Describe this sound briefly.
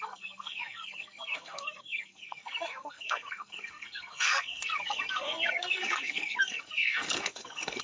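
A flock of chickens clucking.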